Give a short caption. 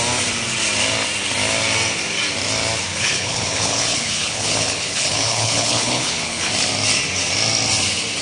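Petrol brush cutter running, its engine pitch wavering up and down as it cuts through grass and brush.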